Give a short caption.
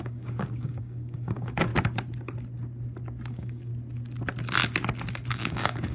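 Packaging being torn and crinkled by hand as a hard-to-open package is worked at.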